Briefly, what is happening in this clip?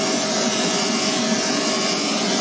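Coal-and-gas dual-use industrial burner firing: a loud, steady roar with a few steady humming tones running through it.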